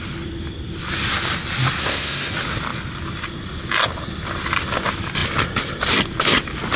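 Nylon rain jacket rustling as it is handled and adjusted: a soft rustle at first, then several short, sharp swishes in the second half.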